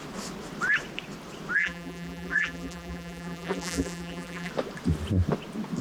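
Three short, rising whistled chirps from a bird, about a second apart, against near silence. A few soft low knocks follow near the end.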